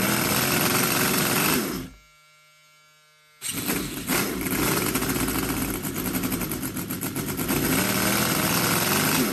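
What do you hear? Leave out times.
HL VX-800 scale model V8 engine, fitted with a Walbro carburettor, running with the throttle worked by hand so that it rises and falls in speed.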